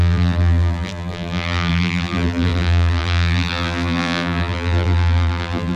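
A GAZ-69's four-cylinder engine revving in repeated surges as the 4x4 pushes through deep mud. For a couple of seconds midway a rushing hiss of churned mud from the wheels joins it.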